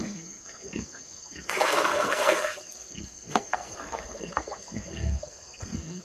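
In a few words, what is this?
piglet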